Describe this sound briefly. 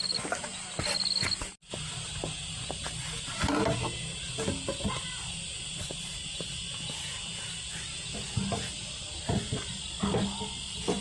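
Scattered knocks and thuds of bamboo poles being handled and pushed into the ground, the loudest a few sharp knocks, over a steady high chirring of insects.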